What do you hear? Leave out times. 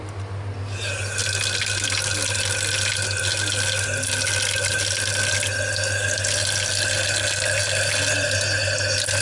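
Water running from a tube onto a cellulose sponge as it is wetted, splashing down into a plastic basin, with a faint steady whistle in the flow.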